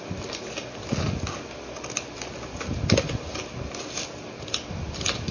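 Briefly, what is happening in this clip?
Scissors snipping through a brown paper courier envelope, with paper rustling and crinkling as it is handled.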